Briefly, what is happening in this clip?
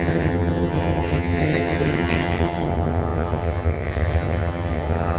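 Wind buffeting the microphone over a steady outdoor engine rumble from passing vehicles.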